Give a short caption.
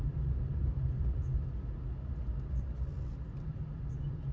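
Car driving on a city road, heard from inside the cabin: a steady low rumble of road and engine noise.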